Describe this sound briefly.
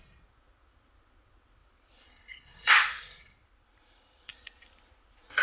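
Small handling noises of make-up items.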